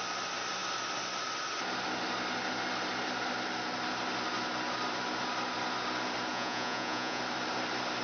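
CNC milling machine cutting an aluminium billet clutch helix under flood coolant: a steady hiss with a high whine. About one and a half seconds in, the sound changes abruptly to a steadier, lower machine hum.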